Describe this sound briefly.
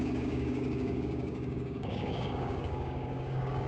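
Engines of a low-flying Robinson R44 helicopter and a Pagani supercar running together.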